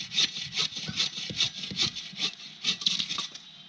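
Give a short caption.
Hand saw cutting a log of firewood in steady, repeated back-and-forth strokes.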